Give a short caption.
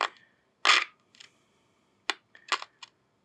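The QYT KT-7900D mobile radio's speaker crackles on and off in a quick string of short bursts as a finger presses on its circuit board.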